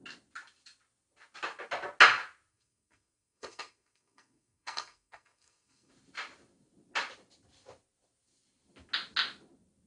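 Short, irregular crackles and pops from the Kano computer kit's speaker as the Raspberry Pi 3-based computer powers up, roughly one every second or so, with the loudest cluster about two seconds in.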